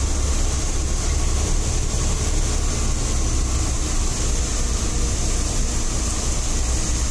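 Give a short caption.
Sleeper bus running along a mountain road, heard from inside the cabin: a steady deep rumble of engine and road with a constant hiss over it.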